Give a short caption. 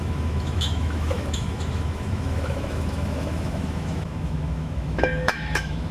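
Liquid poured and ladled from a carbon-steel wok.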